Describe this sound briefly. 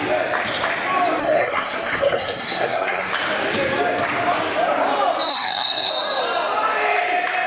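Live basketball play on a hardwood gym floor: a basketball bouncing as it is dribbled, with short sharp knocks and squeaks from play, and players and spectators calling out, all carrying in a large hall.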